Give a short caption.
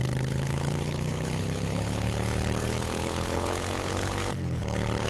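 Yamaha BT1100 Bulldog's air-cooled V-twin under way.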